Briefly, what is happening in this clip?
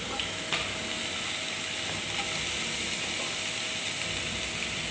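Spice-coated pieces sizzling in hot oil in a nonstick frying pan as they are dropped in by hand a few at a time. The sizzle grows louder as the pan fills.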